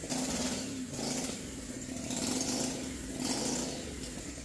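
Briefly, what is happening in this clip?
A click and a short, thin whine as the ignition comes on.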